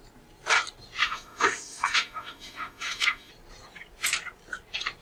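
Sheets of paper being handled and slid into place on a desk: a series of faint, short, irregular rustles and taps.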